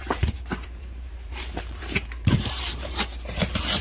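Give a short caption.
Firework packaging being handled.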